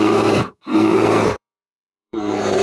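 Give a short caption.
Dubbed monster growls and roars standing in for a snarling grasshopper, in four short bursts that start and stop abruptly with dead silence between them.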